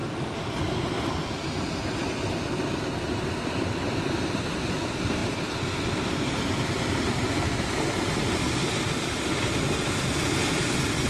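Steady rushing of a flash-flood torrent of mud and water pouring down the valley, growing a little louder toward the end.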